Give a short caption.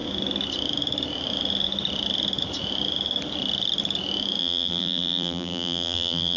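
Spring peepers calling.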